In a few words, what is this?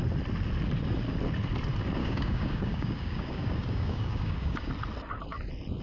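wind noise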